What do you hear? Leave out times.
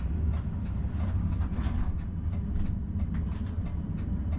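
Electric tram pulling away: a short signal tone.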